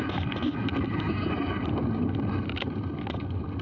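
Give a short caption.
Mountain bike ridden along a dirt forest singletrack, picked up by an action camera on the bike: a steady rumble from the tyres and wind on the microphone, with frequent sharp clicks and rattles of the bike over bumps.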